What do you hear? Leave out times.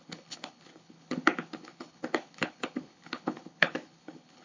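A Snowshoe cat pawing and clawing at a cardboard scratcher pad in a plastic ball-track toy: an irregular run of sharp scratchy clicks and scrapes.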